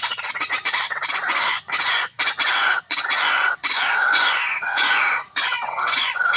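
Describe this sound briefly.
Rail calling loudly and repeatedly.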